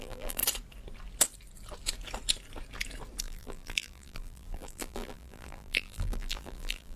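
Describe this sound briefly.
Close-miked chewing and biting of spiced crayfish: many sharp cracks and crunches as claw and shell are bitten and chewed, with wet mouth sounds in between.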